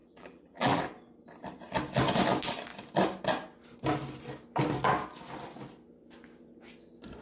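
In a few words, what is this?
power saw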